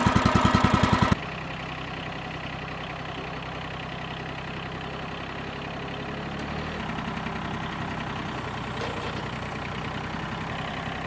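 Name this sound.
engine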